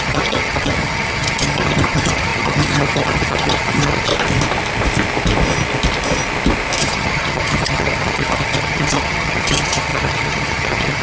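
Irregular light clicks and small knocks of rifle parts being handled as the handguard is worked off a Palmetto State Armory lightweight AR-15.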